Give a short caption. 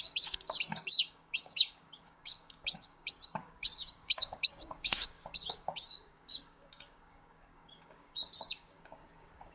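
Newly hatched blue-egg chicken (cheonggye) chicks peeping: rapid runs of short, high, downward-sliding peeps, with a couple of brief lulls.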